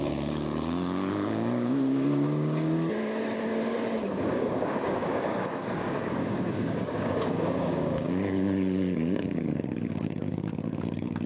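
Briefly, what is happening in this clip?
Rally cars on a gravel stage: first a Ford Focus rally car's engine revving up and dropping back again and again through gear changes as it comes on. After a sudden cut, a Mitsubishi Lancer Evolution rally car approaches, its engine building and revving through further gear changes as it nears.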